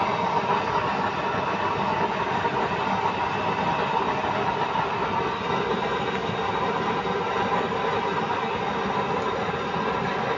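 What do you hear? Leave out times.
Homemade waste-oil burner stove burning with a steady, even rushing noise from its blue flame.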